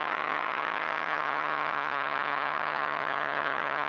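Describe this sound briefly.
Zenith STOL CH 750's engine and propeller running steadily during the pre-flight run-up, heard from inside the cabin while the aircraft is held on its brakes.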